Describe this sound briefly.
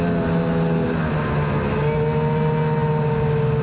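Snowmobile engine running while riding. Its pitch rises and falls several times as the throttle is opened and eased off.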